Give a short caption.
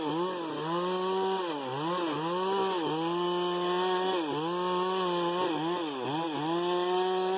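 Two-stroke chainsaw revving hard.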